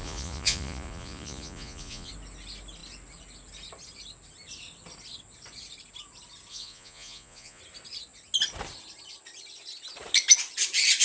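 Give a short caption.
Yellow lovebirds calling.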